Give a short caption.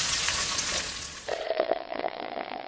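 Hot oil poured over minced garlic and scallion sizzling loudly.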